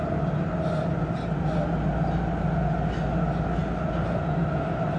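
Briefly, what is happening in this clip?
Nagoya subway Higashiyama Line 5050 series train running at steady speed through a tunnel, heard from on board. There is a continuous rumble of wheels on rail with a steady, unchanging hum from the running gear.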